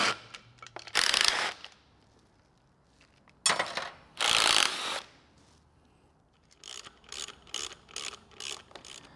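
Hand ratchet clicking as bolts are undone on an engine: a few short bursts, a longer one midway, then a run of lighter, evenly spaced clicks, about three a second, near the end.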